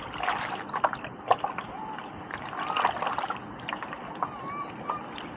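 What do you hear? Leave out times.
Water splashing and trickling around a stand-up paddleboard as the paddle dips and drips, in irregular short splashes.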